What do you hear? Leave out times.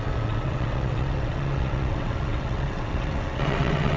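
Truck engine running while the truck rolls across the yard.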